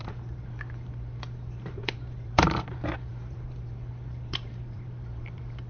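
Scattered light taps and clicks from drawing tools being handled on a desk, with a louder short clatter about two and a half seconds in, over a steady low hum.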